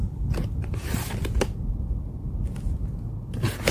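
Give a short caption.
Plastic treat packaging crinkling and crackling as it is handled, with sharp clicks and bumps of handling close to the microphone.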